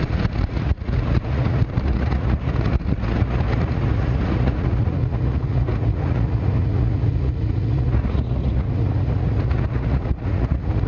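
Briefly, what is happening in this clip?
Touring motorcycle engine running at a steady pitch while riding.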